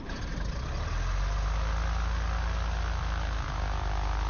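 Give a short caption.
A Cessna 180's propeller engine being started.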